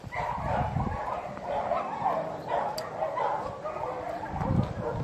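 A dog whining: a thin, wavering sound that goes on without a break.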